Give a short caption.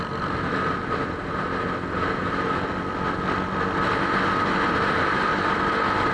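Motorcycle riding at steady speed in traffic, engine and wind noise on the bike-mounted camera's microphone with a steady whine.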